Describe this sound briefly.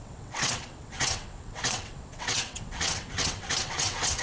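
Airsoft gun firing single semi-automatic shots at foam armor plates.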